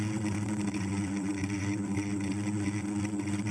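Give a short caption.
DJI Flame Wheel F550 hexacopter in flight, heard from on board: the steady buzzing hum of its six electric motors and propellers. The pitch wavers slightly as the craft manoeuvres.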